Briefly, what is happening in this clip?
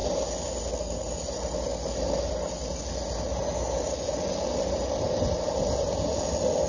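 Brazing torch flame burning steadily against a condenser coil joint, a continuous even rushing noise with hiss, as the joint is heated to braze a refrigerant leak.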